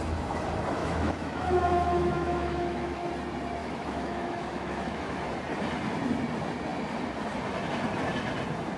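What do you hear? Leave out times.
Duronto Express coaches behind a WAP-4 electric locomotive rushing past close by, with a steady roar of wheels on rail and rhythmic clickety-clack over the rail joints.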